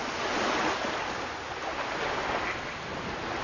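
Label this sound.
rushing noise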